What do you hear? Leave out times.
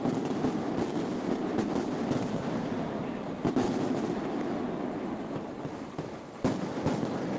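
Fireworks display: dense, continuous crackling.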